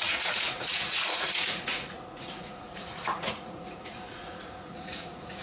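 Foil wrapper of a Pokémon Rebel Clash booster pack crinkling as it is torn open, stopping about one and a half seconds in. Then a few faint ticks of the trading cards being handled.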